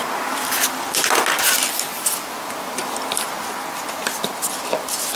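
Small metallic clicks and scrapes of needle-nose pliers pushing a capacitor's wire leg into a solderless breadboard: a quick cluster of clicks a little over a second in, then a few faint scattered ticks.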